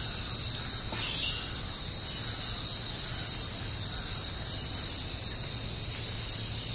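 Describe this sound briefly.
A dense insect chorus: a steady, unbroken, high-pitched drone, with a few faint short chirps over it now and then.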